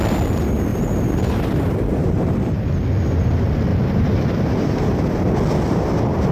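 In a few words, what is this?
wind noise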